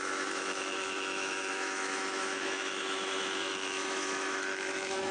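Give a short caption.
Logosol H410 jointer-planer running with a steady whine while a short board is fed by hand across its cutterhead to be face-jointed.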